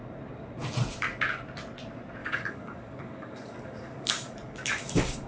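Pomeranian chewing a soft plush toy: irregular short chewing and squishing sounds, in clusters about a second in and near the end, with one sharper bite a little past four seconds.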